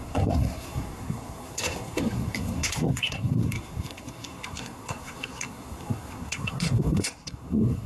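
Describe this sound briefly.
Handling noise: irregular light clicks and taps, with a few short low thumps.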